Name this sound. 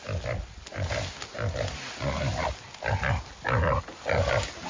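pig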